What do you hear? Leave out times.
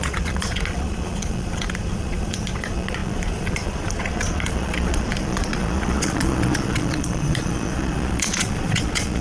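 Thin plastic takeaway bags of curry gravy crinkling and rustling as they are handled, opened and squeezed out over rice, in several bursts.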